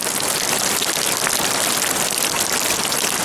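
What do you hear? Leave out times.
Steady rain falling, with many separate drops hitting close by.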